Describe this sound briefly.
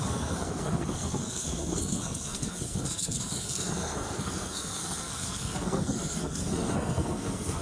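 Long-handled gas roofing torch burning steadily with a loud, even rushing noise, strongest in the low end, as it heats a torch-on bitumen membrane roll.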